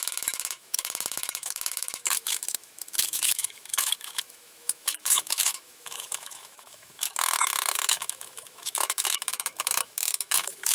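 Ball-pein hammer beating the edge of a steel repair panel against a steel bench, in fast runs of sharp metallic blows broken by short pauses: the edge is being stretched to lengthen the return and curve the panel.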